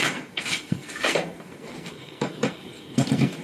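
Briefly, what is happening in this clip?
Hands fumbling in the tight gap behind a microwave oven at a wall outlet: irregular knocks, clicks and rustling scrapes.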